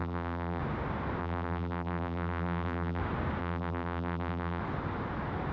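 Steady, even rushing background noise with a low hum underneath, unchanging throughout.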